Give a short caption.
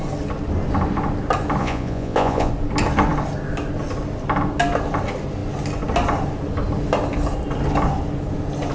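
A steel ladle stirs and scrapes a thin rice-flour batter in a steel pot, clinking often against the pot's sides and bottom, under a steady low hum. The batter is being stirred constantly on a low flame as it cooks into koozh, so that it does not stick or go lumpy.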